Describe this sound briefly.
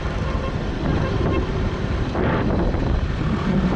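A Yamaha motorcycle ridden slowly in traffic: engine and road noise with a steady rumble of wind on the microphone.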